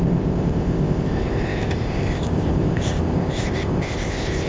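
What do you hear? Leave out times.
Masking tape being handled and pressed onto a plastic model kit's fuselage.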